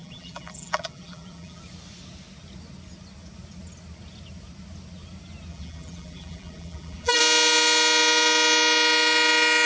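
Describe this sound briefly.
Indian Railways diesel locomotive approaching with a low steady rumble.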